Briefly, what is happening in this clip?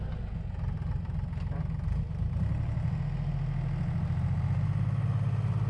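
Engine of a heavy earthmoving machine pushing dirt, running close by as a steady low drone.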